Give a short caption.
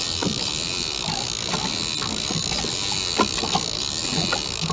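Fishing reel paying out line as a lead-weighted trolling rig is lowered.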